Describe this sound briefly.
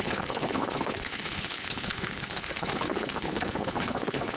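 Sped-up walking audio: a dense, rapid, irregular crackle of footsteps and rustling on a dirt path over a steady hiss.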